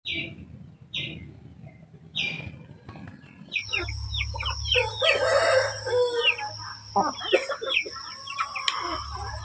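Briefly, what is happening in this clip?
Parrot-beak aseel chickens calling: a few clucks.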